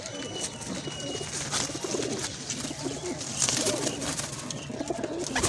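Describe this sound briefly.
Domestic pigeons cooing softly and continuously.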